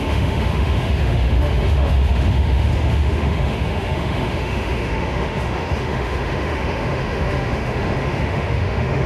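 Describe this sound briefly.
Container flatcars of a long freight train rolling past close by.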